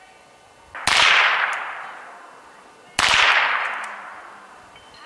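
Two rifle shots about two seconds apart, each a sharp crack that rings out and fades over about half a second, fired at cans set up as targets.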